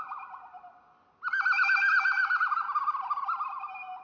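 Imitation birdsong blown on a recorder mouthpiece held in cupped hands: a fast warbling whistle trill that sags slowly in pitch and fades out about a second in. A second, longer trill starts about one and a half seconds in, sagging and fading the same way.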